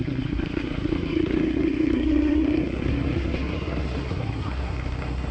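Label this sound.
motorcycle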